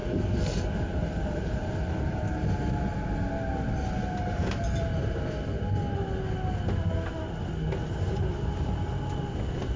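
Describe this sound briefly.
E233-5000 series electric train running: its traction motor whine, several tones falling in pitch together, dies away over the low rumble of the wheels as the train slows into its terminal.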